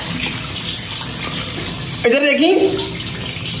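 Water running steadily from a tap into a bathroom washbasin, splashing over a head held under the stream as hair is rinsed.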